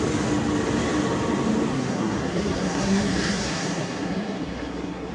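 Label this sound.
train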